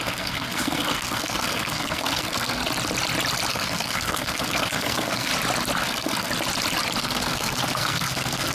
Lucie Stern Hall, Oakland, CA, USA - Leona Creek
This is a recording of a Leona Creek on the Mills College campus and was recorded onto A ZoomH4N using a shotgun microphone. This stream sound was recorded from inside a small tunnel in which if flowed which allowed the sound to be amplified a bit.